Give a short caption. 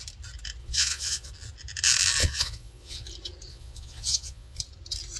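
Close handling sounds of a leather piece being fitted onto a steel binder clip: a handful of sharp metallic clicks from the clip's wire handles and jaws.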